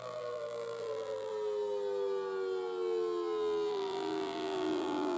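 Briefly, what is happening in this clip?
Federal Signal Thunderbolt 1000T mechanical warning siren sounding the Attack (wailing) signal.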